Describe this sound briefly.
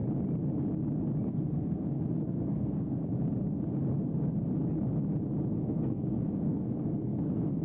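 Boeing 757-200 cabin noise in the climb after takeoff: its two Pratt & Whitney PW2037 turbofans and the airflow past the fuselage make a loud, steady, deep rush with no change.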